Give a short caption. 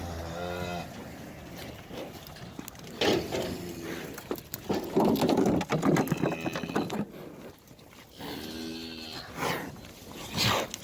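Cattle mooing repeatedly.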